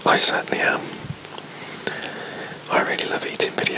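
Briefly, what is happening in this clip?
A man whispering, in short breathy phrases with brief pauses between them.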